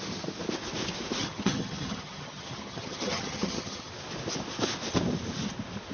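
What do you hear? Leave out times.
Mama-san dump snow scoop scraping and shoving through heavy, wet snow in irregular pushes.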